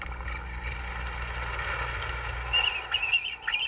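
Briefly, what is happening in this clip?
Werewolf howls in a film soundtrack.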